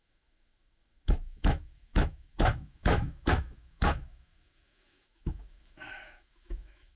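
Hammer blows knocking the bearing out of a tractor PTO bearing housing: seven sharp knocks in a quick run, about two a second, then two weaker, spaced knocks.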